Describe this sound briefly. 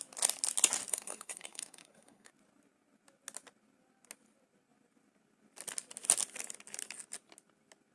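Shiny plastic wrapper of a sweets pack crinkling in the hands, in repeated bursts of crackle with quieter pauses between as the pack is handled and turned over.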